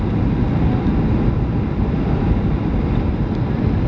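Airplane cabin noise in flight: a steady, loud rush of engine and airflow noise, heaviest in the low end.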